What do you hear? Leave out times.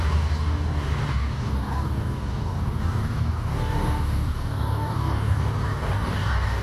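A procession of motorcycles riding past one after another on a wet road, engines running steadily as bike after bike approaches and passes.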